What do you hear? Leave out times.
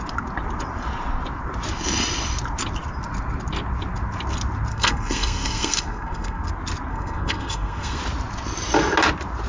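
Hand tools at work on the engine.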